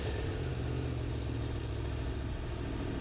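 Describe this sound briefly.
2019 Aprilia Tuono's V4 engine running steadily at low revs as the motorcycle rolls slowly at around 7 to 20 mph, with a deep, even rumble.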